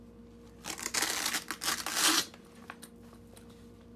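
Veto Pro Pac TP-XL nylon tool bag being handled as its cover flap is opened: a burst of fabric rustling and clicks lasting about a second and a half, starting about a second in.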